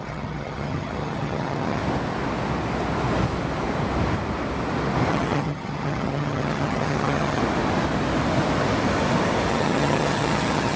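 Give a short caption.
Atlantic surf breaking over a rocky shore: a loud, continuous wash of waves with wind on the microphone.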